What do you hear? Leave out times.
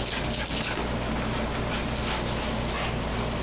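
Small dog playing on a tiled floor.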